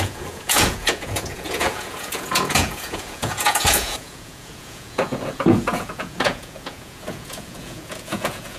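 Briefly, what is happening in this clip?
Dashboard of an Opel Kadett D being stripped by hand: irregular clicks, knocks and rattles of plastic trim, wiring and screwdriver work.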